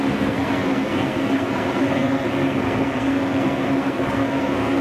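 Hot oil in a commercial deep fryer sizzling steadily as a battered gummy bear fries, over a steady machine hum.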